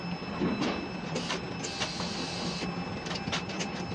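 Ship-to-shore quay crane heard from the operator's cab: a steady mechanical hum with a low tone, and irregular sharp clicks and knocks.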